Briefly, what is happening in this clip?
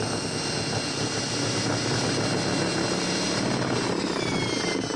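Cordless drill with a step drill bit boring through the sheet-metal wall of a battery box.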